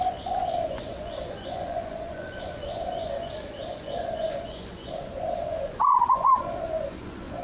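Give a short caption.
Zebra dove (perkutut) cooing.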